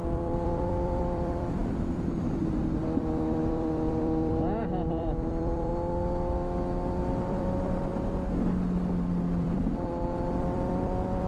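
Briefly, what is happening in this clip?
Kawasaki Z900's inline-four engine running under way on the road, its note rising and falling several times as the throttle is opened and eased.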